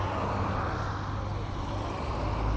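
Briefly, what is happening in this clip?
Road traffic noise beside a busy road, with a steady low engine hum underneath.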